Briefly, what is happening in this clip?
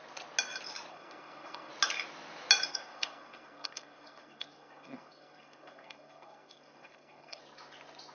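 Close-up eating sounds: chewing and wet mouth clicks as spoonfuls of fried rice are eaten. There are scattered sharp clinks of the spoon.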